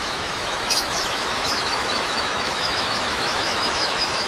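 A huge flock of quelea in flight: a steady, dense wash of chattering with many thin, high chirps over it.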